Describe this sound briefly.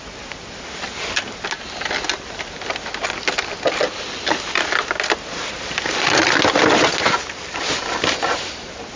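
Cardboard box and clear plastic packaging being handled and unpacked: crinkling and rustling with many small clicks and scrapes.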